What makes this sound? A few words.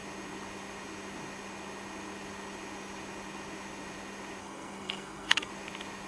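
clicks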